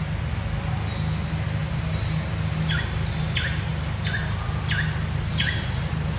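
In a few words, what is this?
bird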